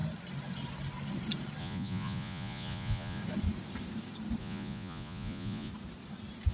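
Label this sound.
parrot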